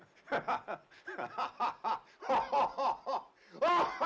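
A man laughing hysterically in a run of repeated bursts.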